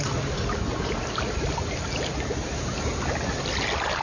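Water sloshing and splashing in a shallow fish pond as a hand net is dipped and a person wades through it, briefly louder about three and a half seconds in.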